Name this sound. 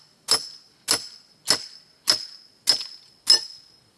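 hammer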